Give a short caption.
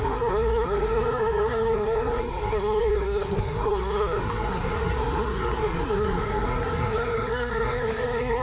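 Yamaha R6's inline-four engine revving high while riding, a steady high-pitched scream.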